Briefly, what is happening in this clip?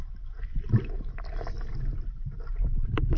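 Muffled gurgling and sloshing of river water while a person swims in search of a trout, the camera in or at the water, with scattered small knocks.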